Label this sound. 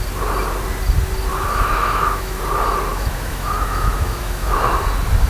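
bird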